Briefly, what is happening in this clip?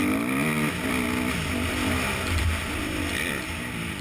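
Yamaha YZ250F four-stroke single-cylinder dirt bike engine, heard from the rider's helmet, revving up and dropping back again and again as it is ridden round a motocross track.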